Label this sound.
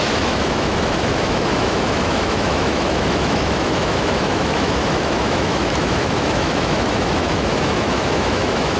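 waterfall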